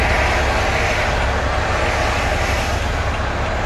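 BMW 335i's turbocharged N55 inline-six with a full-bolt-on exhaust cruising at a steady pace, heard inside the cabin: a steady low exhaust drone mixed with road and tyre noise.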